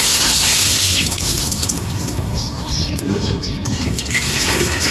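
Water poured from a steel jug over a person's head, splashing loudly for about a second, then quieter dripping and trickling. Birds chirp from about halfway through.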